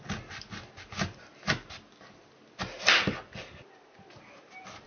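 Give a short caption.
Kitchen knife cutting through a firm green guava and knocking on a wooden cutting board.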